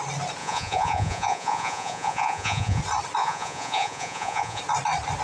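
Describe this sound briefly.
Cumin seeds and ginger-garlic paste frying in hot oil in an aluminium kadhai: irregular crackling and popping, with a few soft low bumps.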